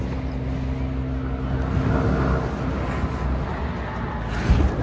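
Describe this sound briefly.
A vehicle's engine running steadily under a rushing, wind-like noise.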